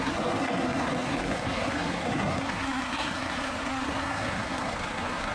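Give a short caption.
Steady low hum of the van's 2.5-litre turbo-diesel engine idling.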